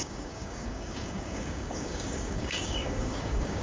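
Steady, high-pitched chorus of insects in tropical forest, with one short tick about two-thirds of the way through.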